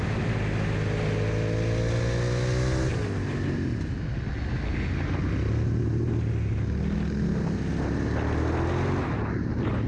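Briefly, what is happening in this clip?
Aprilia SXV V-twin supermoto engine heard onboard at speed, rising in pitch several times as it accelerates out of corners and falling back as it comes off the throttle, over a steady rush of wind noise.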